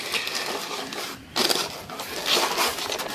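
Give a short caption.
Cardboard shipping box being handled open and the plastic packing inside it crinkling and rustling under the hands, with two brief pauses.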